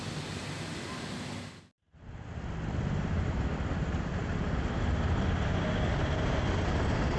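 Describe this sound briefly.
City road traffic: motorbikes and cars passing close by as a steady noisy rumble.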